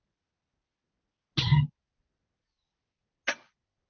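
A single short cough about one and a half seconds in, followed by a brief sharp sound near the end, with dead silence in between, heard through an online video call.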